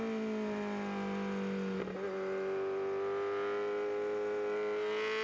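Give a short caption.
Kawasaki Z900RS Cafe's 948 cc inline-four engine pulling hard up a winding mountain road, heard from the bike. The engine note keeps changing: it drops sharply again and again as the throttle is rolled off or a gear is changed.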